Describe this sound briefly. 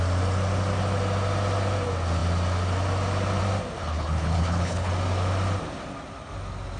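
Komatsu D53P bulldozer's diesel engine working hard under load.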